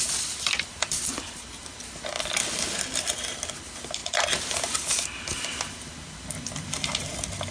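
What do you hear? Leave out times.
Tape being run from a handheld tape dispenser and pressed down along the edges of a card: scattered sharp clicks and a few short scratchy stretches.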